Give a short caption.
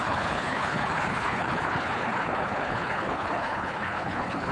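Air India Boeing 787-8's GEnx jet engines on final approach, passing low overhead.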